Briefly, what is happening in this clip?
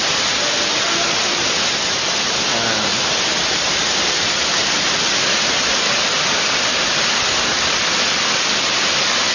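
Waterfall rushing steadily down a rock face: an even, unbroken hiss of falling and splashing water.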